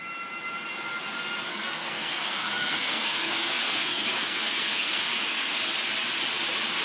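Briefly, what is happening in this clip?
H0 model train (Roco Taurus locomotive with sound decoder and its tank wagons) running.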